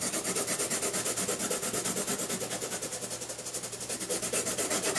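Grizaye oil/wax hybrid colored pencil shading back and forth on paper in quick, even strokes, about ten a second. The pencil is laying down a layer of blue with light pressure, and the sound is faint.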